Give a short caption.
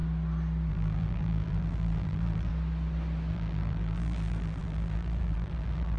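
Large Korean bronze bell ringing on after a single stroke of its hanging wooden log striker: a deep, steady hum made of several tones.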